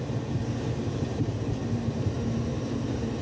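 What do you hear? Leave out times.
Passenger train running along the track, heard from inside a coach: a steady low rumble with frequent short knocks from the wheels on the rails.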